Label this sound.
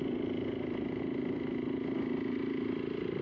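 vehicle engine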